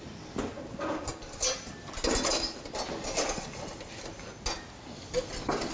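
Scattered clinks and knocks of a steel cooking pot being handled and lifted off the grate of a gas hob.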